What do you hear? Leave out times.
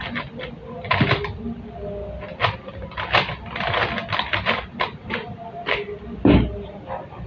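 Plastic puzzle cube (Rubik's-type) being turned by hand: irregular runs of quick clicks and rattles as the layers snap round.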